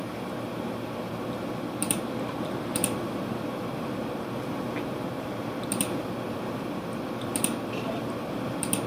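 A computer mouse clicked five times at uneven intervals, over faint room tone.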